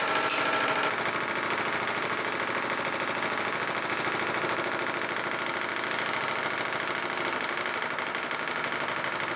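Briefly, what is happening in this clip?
Small live-steam model steam engine (single-cylinder, 19 x 20 mm bore and stroke, slide valve with Stephenson reversing gear) running fast with a rapid, even mechanical beat.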